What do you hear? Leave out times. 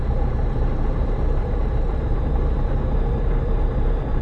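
Diamond DA-20's single piston engine running steadily with propeller, wind and wheel noise while the aircraft rolls out and slows after landing, heard from the cockpit.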